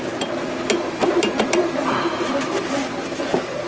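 A few light, sharp clicks and taps as hands handle the metal parts of a mini milling machine, with faint rustling between them. Most of the clicks come about a second in, and one more comes near the end.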